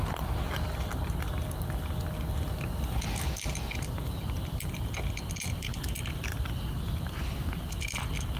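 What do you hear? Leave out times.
Cat eating from a bowl: faint, irregular clicks and crunches of its chewing and of food against the bowl, a few sharper ones standing out, over a low steady rumble.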